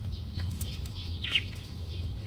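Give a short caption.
Sparrows chirping busily throughout, many short chirps.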